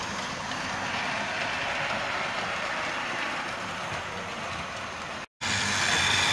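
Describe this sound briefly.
A 00 gauge model train, a tank locomotive hauling coaches, running along the track with a steady whir and rumble from its electric motor and wheels on the rails.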